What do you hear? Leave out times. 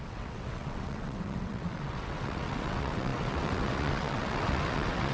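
Sea surf breaking and washing on the shore.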